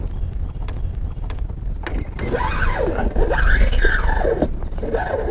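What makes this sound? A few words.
fishing reel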